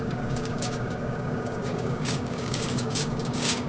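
Pit Boss Pro 1100 pellet grill's fan running with a steady hum. Metal tongs click and aluminum foil crinkles several times in the second half as a rack of ribs is laid on the foil.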